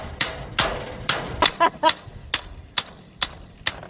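Hammer repeatedly striking the top of a steel fence post, driving it into the ground, a little over two blows a second. Each blow is a sharp metallic clang with a short high ring.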